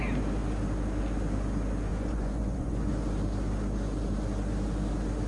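Steady low hum with hiss, the background noise of an old lecture recording, with one short click right at the start.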